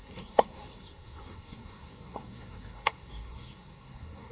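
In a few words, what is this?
knife chopping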